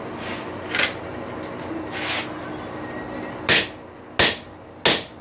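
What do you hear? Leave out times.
Hand hammer striking a rail spike on an anvil during forging.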